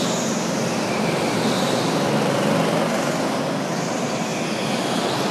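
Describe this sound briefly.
Go-karts running laps around an indoor track, a continuous motor din in the enclosed hall with individual karts rising and fading as they pass.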